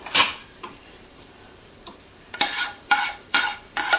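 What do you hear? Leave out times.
A spoon scraping and knocking against a frying pan as cooked baingan bharta is scraped out into a serving bowl.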